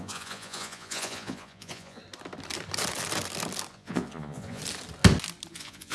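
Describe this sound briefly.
Plastic grocery bags rustling and crinkling as they are handled.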